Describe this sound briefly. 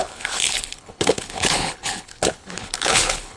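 Dry firewood being chopped, split and broken.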